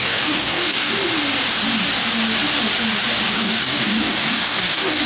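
Steady rolling hiss of model electric trains running on a layout's track, with faint indistinct voices underneath.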